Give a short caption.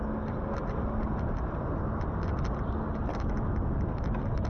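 Steady low rumble of wind and road noise from a moving e-bike on a wet morning ride, with many small ticks and crackles scattered throughout.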